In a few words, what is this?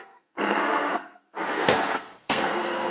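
spirit box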